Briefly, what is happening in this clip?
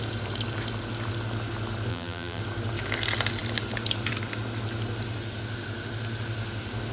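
Roscos, rings of sweet egg and olive-oil dough, deep-frying in hot oil in a pan: a steady sizzle over a low hum.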